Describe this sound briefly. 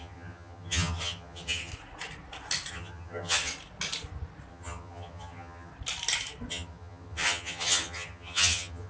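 Kittens' paws and claws scuffling and skittering on a tiled floor as they play-fight, in a dozen or so short scratchy bursts at uneven intervals.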